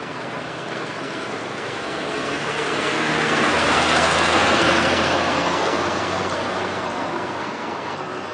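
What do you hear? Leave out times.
Diesel dump truck driving past close by.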